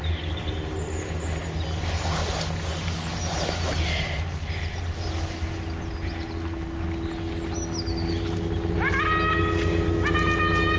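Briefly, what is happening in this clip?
Foxhounds giving tongue as the pack runs: distant baying.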